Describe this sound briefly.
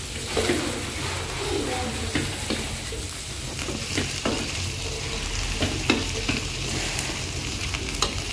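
Long beans sizzling in a steel wok while a metal spatula stirs them, scraping and clicking against the pan.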